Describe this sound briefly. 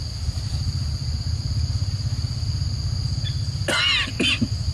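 Steady drone of insects with a low rumble underneath.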